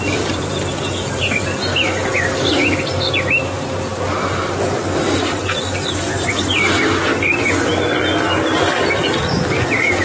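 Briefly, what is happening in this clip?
Small birds chirping in short, irregular calls over a steady outdoor background hum, with an occasional sharp click.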